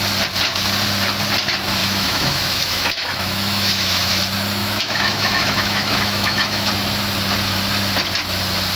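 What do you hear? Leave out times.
Komatsu PC300 hydraulic excavator's diesel engine running steadily under load as it digs and swings, with occasional knocks of coal and rock against the bucket.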